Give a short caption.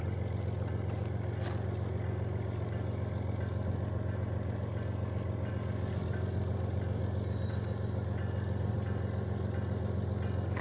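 GE ES44AC diesel-electric locomotive's V12 engine working steadily under load as the freight train pulls away from a stop, a deep even hum.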